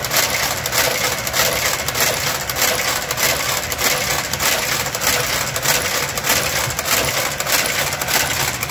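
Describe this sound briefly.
Brother knitting machine's garter carriage travelling slowly along the needle bed, knitting a row with a steady, rapid clicking and clattering.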